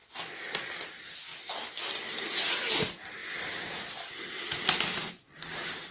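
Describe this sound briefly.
Clear plastic wrapping crinkling and rustling as an LP record sleeve is handled and drawn out of it, with a few sharp clicks along the way.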